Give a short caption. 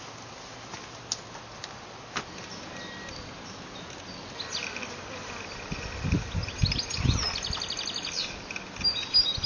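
Small birds singing in the blossom.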